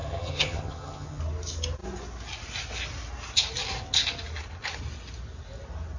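Kittens scampering on a hard tiled floor: a few scattered light clicks and scuffs from their paws, over a low steady hum.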